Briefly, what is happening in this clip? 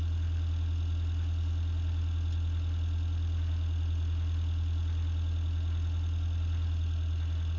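Motor cruiser's inboard engine running steadily at low revs, a constant low hum.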